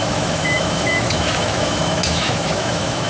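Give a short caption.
A metal ladle clinks against a wok of simmering sauce now and then.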